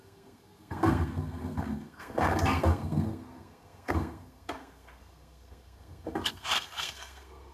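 A run of thumps, knocks and sharp clicks as a hand handles the oily crankshaft and bearing caps of an open Renault 1.4 16v engine. Two heavier clusters of knocks come about a second and a half and two seconds in, with single clicks later.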